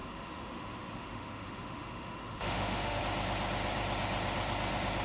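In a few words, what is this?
idling vehicle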